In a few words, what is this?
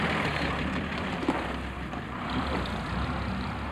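coach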